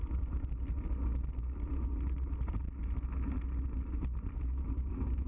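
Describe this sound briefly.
Wind buffeting a handlebar-mounted action camera's microphone, together with mountain bike tyres rolling fast over a dirt jump trail: a steady low rumble and rushing noise.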